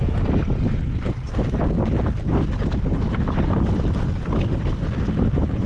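Wind buffeting the microphone with a low steady rumble, overlaid by a busy, irregular stream of clicks and crunches.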